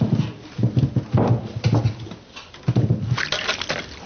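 Mangoes being handled in a heap, knocking against one another in a run of dull, irregular thuds. Near the end comes water splashing and trickling as mangoes are washed in a basin.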